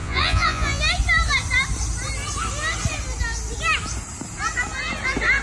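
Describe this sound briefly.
Young children's high voices shouting and calling out over one another while they play soccer, coming in short busy spells.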